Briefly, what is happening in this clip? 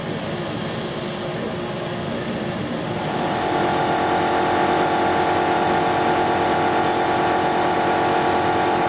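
Chinese CO2 laser cutter running as it cuts puzzle shapes through card: a steady machine drone with a strong steady whine.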